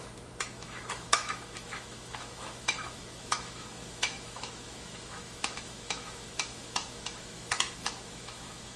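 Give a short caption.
Wooden spoon stirring diced onions, celery and garlic in butter in a nonstick pan.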